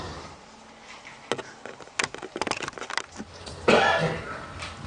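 A run of quick light clicks, then one loud cough about four seconds in, echoing briefly in a small room.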